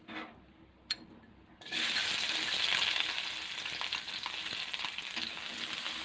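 Shallots and garlic frying in hot oil in a pan: a few light clicks, then a loud sizzle that starts about one and a half seconds in and eases off near the end.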